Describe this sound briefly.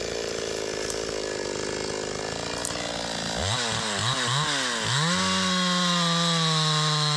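Hyundai Turbo 650 two-stroke chainsaw running at idle.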